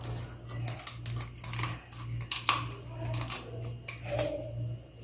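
Kitchen scissors cutting through a whole raw fish: a series of irregular crisp snips and crunches as the blades go through scales and bone.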